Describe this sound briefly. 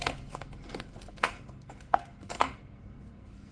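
Hands handling a clear plastic cup, tape and scissors.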